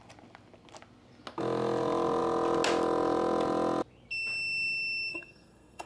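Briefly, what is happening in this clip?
Countertop vacuum sealer at work: after a few faint handling clicks.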